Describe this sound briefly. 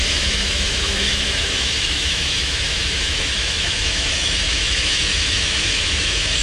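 Electroacoustic performance built from rural field recordings: a steady hiss-like ambient texture over a low rumble.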